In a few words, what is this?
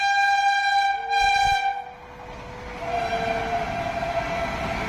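train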